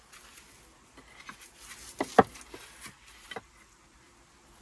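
Stone knocking against stone as wall stones are shifted and set in a dry stone wall: a pair of sharp clacks about two seconds in, the loudest sound here, then a few lighter knocks over the next second and a half.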